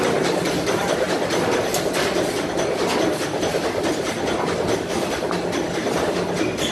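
Antique stationary gas engines running, a steady mechanical clatter of valve gear and ignition with rapid fine clicks throughout.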